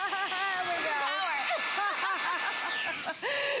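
Shark WandVac cordless handheld vacuum's high-speed brushless motor running for about three seconds with a steady high whine and rush of air, then switched off. Voices talk over it.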